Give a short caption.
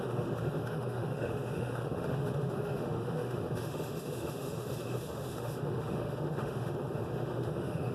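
Benchtop drill press running a sanding drum, its motor humming steadily while a wooden bowl is sanded against the drum.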